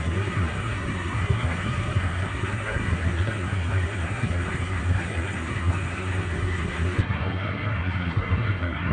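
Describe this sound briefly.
Steady low rumble of vehicle engines idling close by, under an even hiss of outdoor noise.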